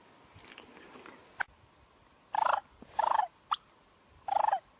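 Wild turkey gobbler gobbling in three short, loud bursts over about two seconds, with a few sharp clicks between them.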